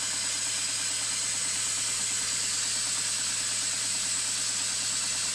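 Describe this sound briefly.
TimberKing 2520 portable sawmill's engine running steadily at idle.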